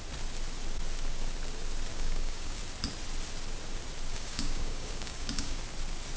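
A handful of sharp computer mouse clicks, single and in quick pairs, spread over a few seconds, over a faint steady hiss.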